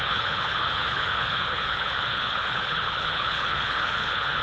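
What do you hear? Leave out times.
Steady rushing outdoor noise picked up by the nest camera's microphone.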